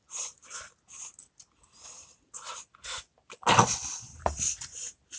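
A person chewing and slurping cup instant noodles eaten with a fork, in short irregular mouth sounds. About three and a half seconds in there is a louder burst as the paper pot and fork are handled.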